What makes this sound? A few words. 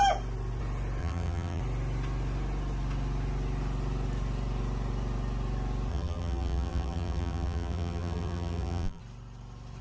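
rooster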